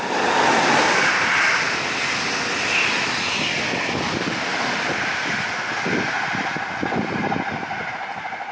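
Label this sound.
train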